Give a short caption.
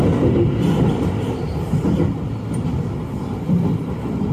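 Sotetsu 12000 series electric train running, heard from behind the cab, its wheels clacking over rail joints and points in irregular beats over a steady rumble.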